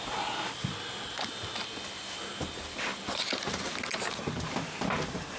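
Scattered light knocks and clicks of people moving about indoors, with a quick run of sharp clicks about three to four seconds in.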